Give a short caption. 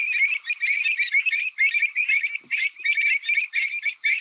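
A dense chorus of birds calling, many quick high chattering notes that run together without a break.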